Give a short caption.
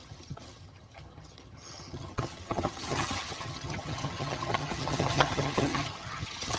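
Dry leaves and clumps of leaf mold rustling and crackling as they are handled and tipped from a plastic bucket into a plastic tote, with scattered knocks of the plastic containers.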